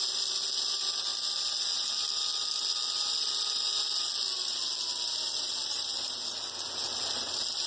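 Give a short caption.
Rebuilt HO scale pancake motor from a Life-Like GP38-2 running on a bench power pack in reverse, freshly greased.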